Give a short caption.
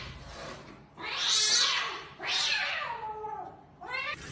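Cat caterwauling during a standoff between two cats.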